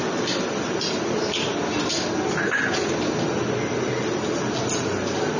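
Eating sounds of people eating with their hands: scattered wet mouth clicks and smacks as chicken is sucked off the bone and fingers are licked, the clearest about two and a half seconds in, over a steady low background hum.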